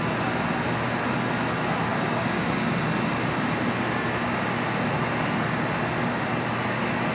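Steady, even outdoor hiss with no distinct events.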